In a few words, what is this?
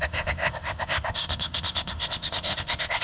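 pencil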